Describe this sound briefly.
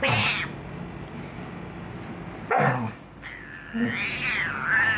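A domestic cat yowling at dogs nosing at it: about five drawn-out, wavering caterwauls.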